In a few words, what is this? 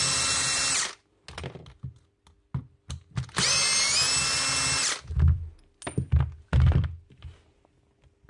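cordless drill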